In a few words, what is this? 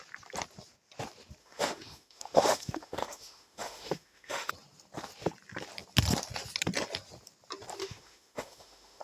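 footsteps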